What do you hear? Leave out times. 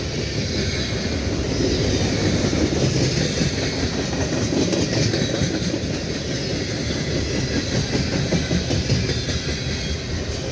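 Freight train cars rolling past.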